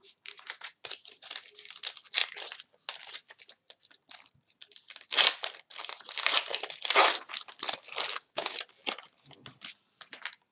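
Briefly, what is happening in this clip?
Plastic foil wrapper of a 2019 Diamond Kings baseball card pack crinkling and tearing as it is handled and pulled open, in irregular bursts of crackling.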